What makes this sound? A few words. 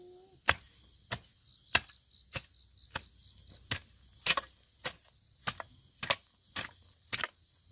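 hoe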